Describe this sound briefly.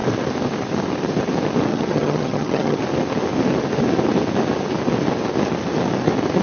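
Heavy rain falling steadily, a dense even patter without breaks or separate strikes.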